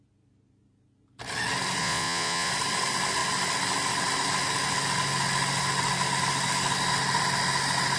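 Lego Powered Up electric motor running steadily, driving a Lego Technic chain and sprockets that spin the back wheel, here with the chain on the second rear sprocket. It starts suddenly about a second in and cuts off suddenly near the end.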